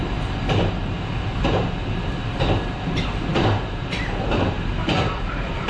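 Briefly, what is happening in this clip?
Kintetsu 22000 series ACE limited express running at speed, heard from inside the car.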